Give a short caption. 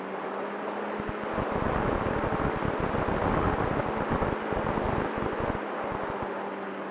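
Motor of a radio-controlled scale Cessna 188 model plane in flight, heard from a camera mounted on the plane: a steady drone that holds one pitch under rushing wind.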